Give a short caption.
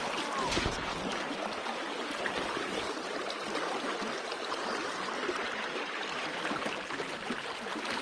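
Swift river current rushing and gurgling around a wading angler's legs, a steady even rush of water with a few short low thumps.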